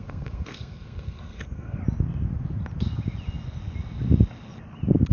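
Wind buffeting the microphone: an uneven low rumble that swells twice near the end, with a few faint clicks.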